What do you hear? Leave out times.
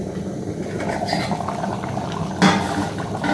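Pea, potato and meat stew bubbling steadily in an aluminium pot.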